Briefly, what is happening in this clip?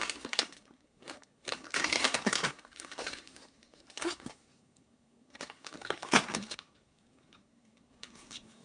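Groceries unpacked from a foil-lined insulated delivery bag: spurts of crinkling foil and plastic packaging, with sharp knocks as items are set down.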